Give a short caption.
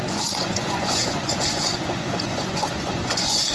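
Metal spoon stirring crisp fried noodles in a steel bowl. Scraping, clinking and crunchy rustling come in short irregular bursts.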